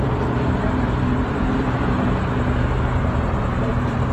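Steady urban traffic noise: a constant rumble of vehicles with a low, even engine hum underneath, and no single event standing out.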